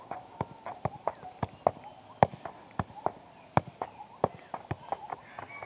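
A football being juggled and kicked: a quick, irregular run of sharp thuds, a few a second, as the ball is struck by foot and bounces on hard dirt.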